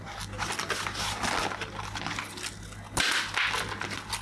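A moulded-plastic toy vest being handled and turned over: scraping and crackling of the stiff plastic, then several sharp knocks and clicks in the last second and a half.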